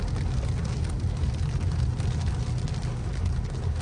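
Car driving on a wet road in heavy rain, heard from inside the cabin: a steady low road and engine rumble, with raindrops pattering on the windshield and roof.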